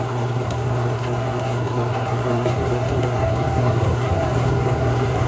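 Electric bench buffer running steadily with its stitched cloth buffing wheel spinning free, a steady motor hum with no work on the wheel.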